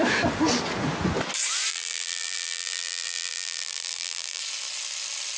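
Makita angle grinder switched on, its whine rising briefly as the disc spins up, then running at a steady speed with a hissing high whine.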